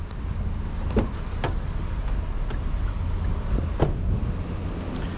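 Steady low rumble of a car idling, with a few sharp clicks, about a second in, again half a second later, and near four seconds.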